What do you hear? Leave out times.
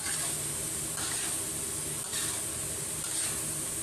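Metal spatula scraping and knocking against a wok while meat and liver stir-fry with a steady sizzle.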